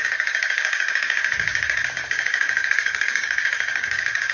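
Small battery-operated toy's motor running, a steady rapid buzzing rattle.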